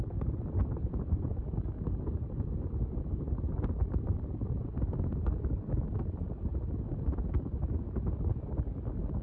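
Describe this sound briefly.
Casablanca Delta II five-blade ceiling fan spinning fast, its downdraft buffeting the microphone with a steady rushing rumble. A few light ticks are scattered through it.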